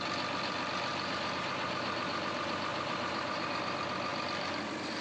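John Deere 4755's six-cylinder diesel engine running steadily at idle, with a faint steady whine above it, while its air-conditioning system runs for charging.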